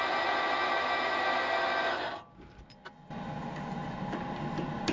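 Metal lathe running while turning down the end of a small crank pin, a steady machine whine of several tones, sped up four times; it cuts off about two seconds in, followed by a quieter steady hum and a click near the end.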